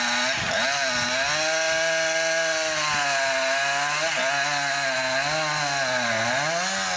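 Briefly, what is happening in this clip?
Chainsaw running under load as it cuts through a walnut trunk, its engine pitch dipping and recovering again and again as the chain bites into the wood.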